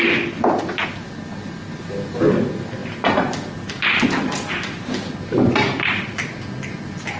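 Snooker balls struck and colliding: a sharp click of the cue tip on the cue ball, then a clack of the cue ball hitting an object ball a moment later. Several more scattered sharp knocks of balls follow over the next few seconds.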